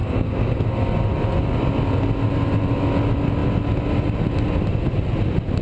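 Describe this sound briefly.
Porsche Spec Boxster's flat-six engine at race pace heard inside the cabin, its pitch climbing and dropping as it accelerates, shifts and lifts for corners, over steady road and wind noise.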